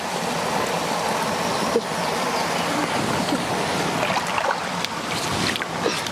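Shallow water sloshing and splashing as hands grope through a rocky pool for fish, over a steady rush of water, with small splashes scattered through.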